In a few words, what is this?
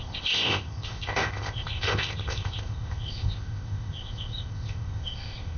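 chick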